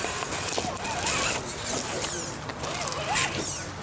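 Scale RC rock crawler driving over gravel and onto rocks: a thin high electric motor whine under irregular clicks and crunches of its tyres on the stones.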